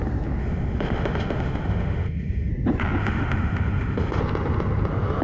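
Irregular sharp cracks and clicks, a few each second or so, over a steady low rumble.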